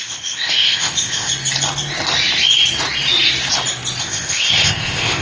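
A metal utensil stirring and scraping a crumbly mix of egg-food powder, chopped boiled egg and corn kernels in a bowl, making a run of short scratchy ticks. Small birds chirp in the background.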